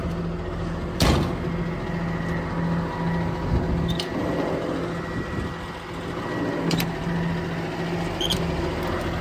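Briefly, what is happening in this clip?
Cummins diesel engine of a Ford F-750 utility truck idling steadily, with several sharp metal clicks and knocks as the utility body's compartment doors and latches are handled.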